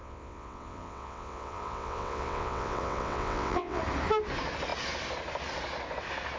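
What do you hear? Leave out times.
A train passing at speed on the main line.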